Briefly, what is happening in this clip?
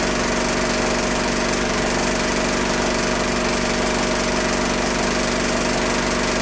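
Steady mechanical hum of a film projector running, with no change in level as the streetcar passes on screen; the 1956 home movie footage carries no sound of its own.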